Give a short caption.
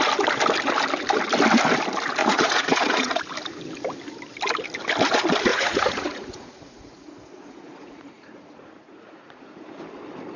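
A landed little tunny thrashing in a shallow rock pool, splashing loudly in two bursts.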